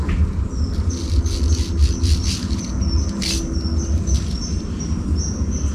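A small bird singing a quick series of short, high chirps, over a steady low rumble.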